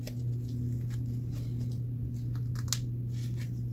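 Printable vinyl being peeled by hand from its backing sheet, making faint scattered crackles and ticks, over a steady low hum.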